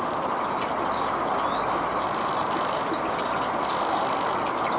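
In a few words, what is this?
birds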